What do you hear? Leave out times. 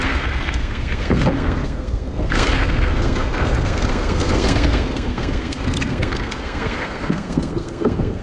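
Mountain bike ridden fast down a dirt trail.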